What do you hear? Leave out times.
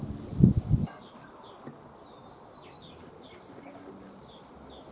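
Mostly quiet handling of a steel coupling nut.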